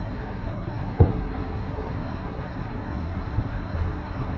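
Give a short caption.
Distant aerial fireworks.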